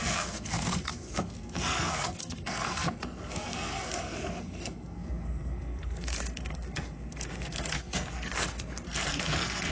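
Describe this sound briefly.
Masking tape and masking paper being peeled off freshly painted car bodywork, crinkling and rustling in irregular bursts.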